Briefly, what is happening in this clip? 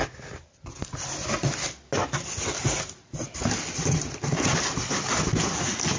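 USPS Express Mail cardboard shipping box being torn open and handled.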